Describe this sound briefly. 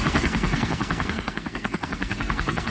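Helicopter in flight, its rotor beating in a fast, steady chop.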